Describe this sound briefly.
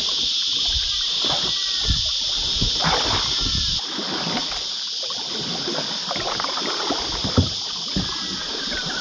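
Kayak paddle strokes dipping and splashing in creek water, with irregular knocks and sloshes, over a steady high-pitched drone of cicadas.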